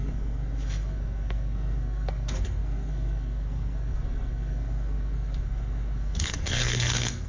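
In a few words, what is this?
welder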